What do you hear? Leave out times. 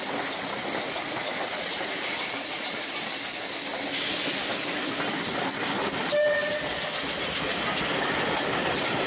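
Steam locomotive whistle, likely Bulleid Pacific 34092 City of Wells.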